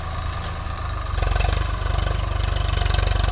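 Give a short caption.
Swaraj 744 FE tractor's three-cylinder diesel engine running under load, pulling a nine-tyne cultivator through soil.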